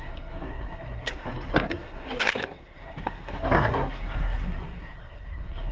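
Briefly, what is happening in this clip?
Lifted Suzuki 4x4's engine running at low trail speed, its note rising and falling with the throttle.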